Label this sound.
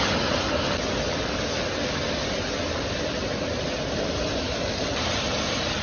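deep frying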